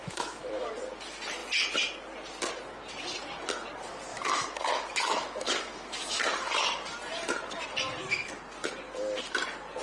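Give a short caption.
Pickleball paddles striking the plastic ball over and over in a long rally at the net.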